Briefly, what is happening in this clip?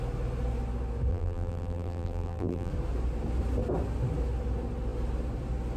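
A steady low mechanical hum.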